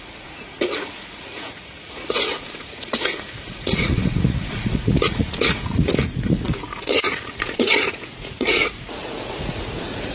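Bean sprouts and egg being stir-fried on a flat griddle: spatula scrapes and clicks against the hot surface, busiest from about four to nine seconds in, over a light sizzle.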